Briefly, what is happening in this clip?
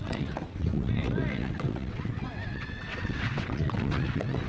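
Soft tennis rally.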